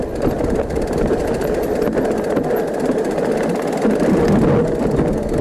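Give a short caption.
Mountain bike riding over a rough dirt-and-stone forest trail, heard from a camera on the rider: a loud, continuous rumble and rattle of tyres and bike over the bumps.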